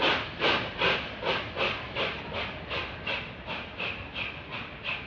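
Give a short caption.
LNER A4 streamlined Pacific steam locomotive pulling out of the station.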